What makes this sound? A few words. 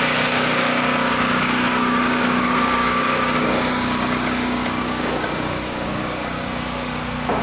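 engine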